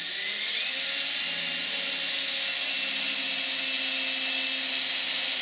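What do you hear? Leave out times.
Cordless drill with a long bit drilling down into an aluminium tube.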